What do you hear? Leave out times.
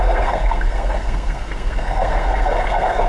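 Water sloshing and gurgling heard through a submerged camera, muffled, in irregular swells.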